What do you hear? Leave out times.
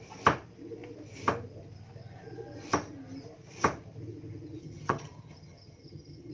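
Kitchen knife chopping through a vegetable onto a wooden chopping board.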